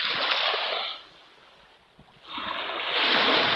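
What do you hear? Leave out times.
Small waves lapping on a pebble beach.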